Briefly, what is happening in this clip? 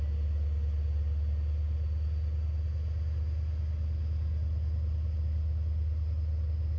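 Catamaran ferry's engines running hard as it manoeuvres off its berth: a loud, steady deep rumble with churning propeller wash.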